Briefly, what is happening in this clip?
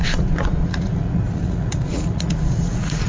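Rustling and scraping of vinyl stencil film and transfer tape being peeled and rubbed down onto a painted wooden block, with scattered light clicks and knocks. A steady low hum runs underneath.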